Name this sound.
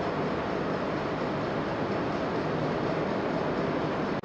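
background noise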